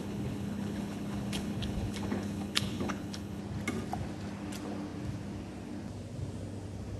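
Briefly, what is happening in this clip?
Pumpkin being mashed together with peanut butter, maize meal and sugar in a pot, with scattered light knocks of the utensil against the pot over a steady low hum.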